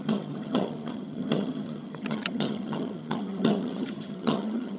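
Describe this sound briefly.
Amateur New Year fireworks going off: an irregular stream of bangs and crackles.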